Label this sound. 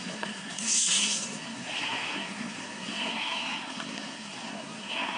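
animal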